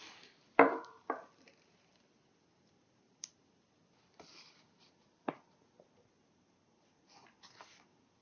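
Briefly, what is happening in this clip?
A small ceramic dish and its paper gift packaging being handled: a rustle.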